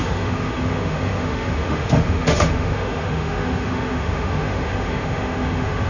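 Freight locomotive's cab hum, steady with several constant tones from its running equipment, broken by a sharp click just after the start and two more clicks close together a little over one and a half seconds in.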